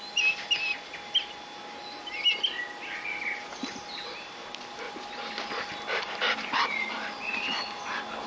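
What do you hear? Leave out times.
Bernese mountain dog puppy and adult dog play-fighting.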